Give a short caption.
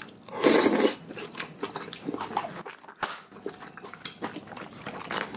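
A person eating noodles.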